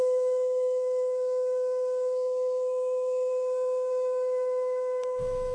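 A steady held mid-pitched tone with faint overtones, starting sharply and easing off slightly in level, played as an intro sound under a title card. A single click sounds near the end.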